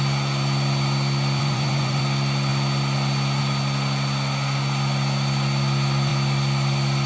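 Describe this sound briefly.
Hot air gun of an 8586D SMD rework station, its fan blowing steadily with a low hum over an airy hiss. The gun is resting in its cradle with the air temperature reading falling, so the fan is running in cool-down mode to bring the heater down.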